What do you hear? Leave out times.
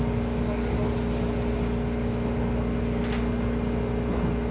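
Refurbished Metro-Cammell electric train of the East Rail Line running, heard from inside the carriage.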